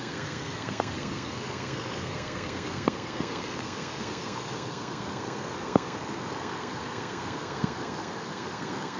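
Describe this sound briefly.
River water rushing over rocky rapids and small cascades: a steady hiss of flowing water, with scattered short sharp clicks and knocks.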